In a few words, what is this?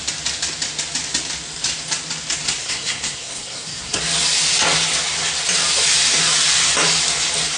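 frying food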